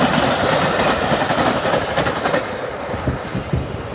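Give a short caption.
Metra express commuter train passing through at speed without stopping, its bilevel passenger cars going by close with a run of wheel clacks over the rail joints.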